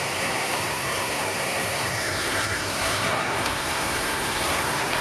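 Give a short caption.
Handheld propane torch burning with a steady hiss.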